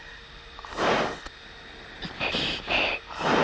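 A fighter pilot's heavy breathing heard over the oxygen-mask microphone on the cockpit intercom: four or five loud, hissing breaths, about one a second, as he pulls G in a turning dogfight.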